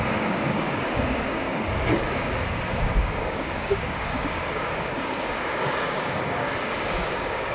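Steady rushing of wind on the microphone over distant surf breaking on the beach, with a low rumble and a few faint soft bumps.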